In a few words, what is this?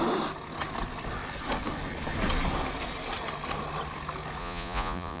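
mountain bike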